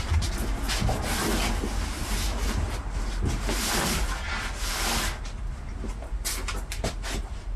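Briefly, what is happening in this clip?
A quilted moving blanket rustling and rubbing as it is dragged and spread over a car's roof and body, in short scrapy bursts.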